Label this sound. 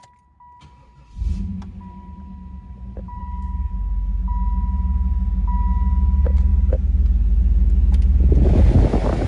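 car engine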